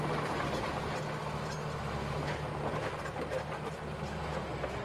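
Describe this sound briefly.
Shantui SD22 crawler bulldozer's diesel engine running under load as it pushes snow and rubble.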